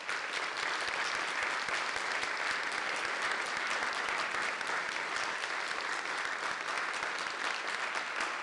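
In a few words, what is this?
audience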